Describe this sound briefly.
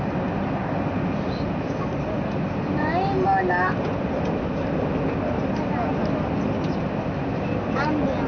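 JR Hokkaido 789 series electric train running at speed, heard from inside the passenger car as a steady rail and running noise.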